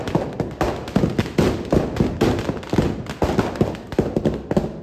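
Firecrackers packed inside a burning Ravan effigy going off in a rapid, irregular string of sharp bangs and crackles, several a second without a break.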